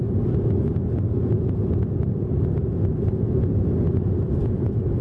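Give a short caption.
Boeing 737-700 on its landing rollout, heard from inside the cabin: a loud, steady low rumble of the jet engines and the wheels running on the runway, with a steady hum over it.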